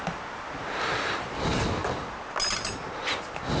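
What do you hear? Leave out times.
Handling noises as a Surface Pro 9 tablet is shifted and laid flat on a metal work plate.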